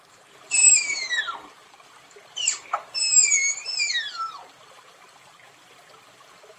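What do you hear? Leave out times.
Tapir calling.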